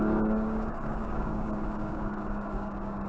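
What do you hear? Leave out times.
Porsche Cayman GT4's flat-six engine heard from inside the cabin under hard acceleration on track, revs climbing, holding and climbing again.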